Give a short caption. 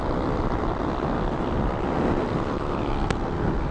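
Motorcycle engine running at road speed under heavy wind noise on the microphone.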